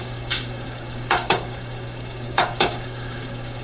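Short sharp clicks from the control of a countertop toaster oven as the time is set, coming mostly in pairs, over a steady low hum.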